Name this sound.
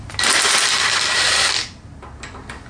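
cordless drill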